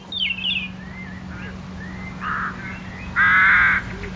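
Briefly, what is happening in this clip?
Crows cawing.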